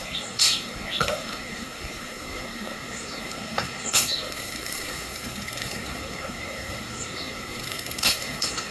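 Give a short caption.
Bamboo poles and slats being knocked and chopped during coop building.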